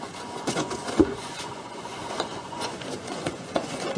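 Cardboard box being handled and tugged at to pull a boxed replica out: cardboard rubbing and scraping with scattered light clicks and one sharper knock about a second in.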